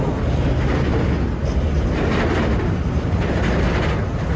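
Work-train flatcars loaded with continuous welded rail rolling past, a steady rumble of steel wheels on track with faint swells about once a second.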